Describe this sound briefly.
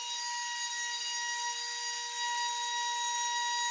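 Sharper Image Gravity Rover wall-and-ceiling crawler's suction fan running: a steady high-pitched whine over a hiss of rushing air, the fan holding the toy against the ceiling.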